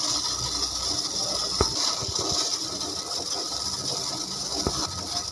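Water with whole spices at a rolling boil in a steel pot on a gas stove: a steady bubbling hiss, with a couple of faint ticks.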